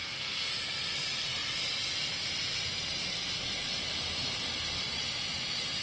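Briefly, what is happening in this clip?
Oxygen and MAP-Pro fuel torch flame hissing steadily as it burns down into a homemade Verneuil flame-fusion furnace.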